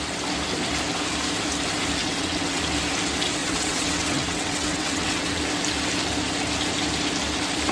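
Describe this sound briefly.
Chicken curry cooking in a pan on the stove: a steady hiss of bubbling, sizzling gravy with a faint low hum underneath.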